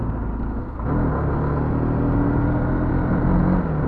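Motorcycle engine pulling uphill on a rough, broken road, over a haze of wind and road noise. About a second in the engine note dips briefly, then it pulls again with a stronger, steadier note.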